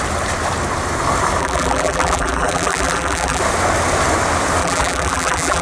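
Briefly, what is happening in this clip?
Steady wind and water noise along the shoreline, with the wind buffeting the microphone and a low rumble underneath.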